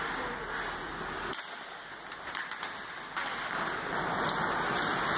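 Ice hockey rink sound during live play: a steady hiss of skates and rink noise, with a few sharp knocks of sticks and puck between about one and a half and three and a half seconds in.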